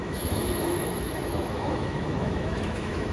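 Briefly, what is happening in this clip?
London Underground Piccadilly line tube train moving along the platform: a steady, loud rumble of wheels on rails.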